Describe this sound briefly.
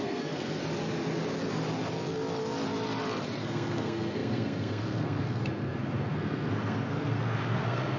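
Several dirt-track race car engines running laps around the oval, their pitch rising and falling as the cars go around and pass, over a steady bed of engine noise.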